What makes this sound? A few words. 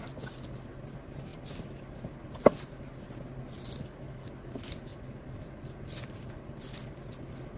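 batter mixing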